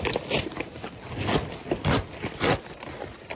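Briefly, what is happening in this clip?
Young chickens.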